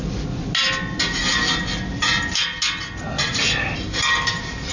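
Irregular metallic clinks and taps, several with a short ring, as metal clamps are worked around an exhaust pipe to fasten a sheet-metal heat shield.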